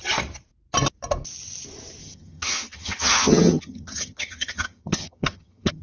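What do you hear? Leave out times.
A quick run of kitchen cooking sounds cut one after another: scraping and rubbing of utensils on a board and a pan, clinks of cookware, and a chef's knife blade crushing peppercorns on a wooden board.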